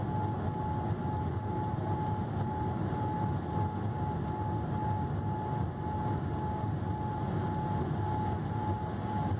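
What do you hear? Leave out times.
Steady cabin noise inside a Boeing 787-8 climbing after takeoff: an even rush of engine and airflow noise with a steady high tone running through it.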